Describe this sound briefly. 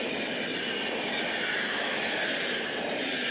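PKP Intercity passenger coaches passing at speed close by: a steady rolling rush of wheels on rail.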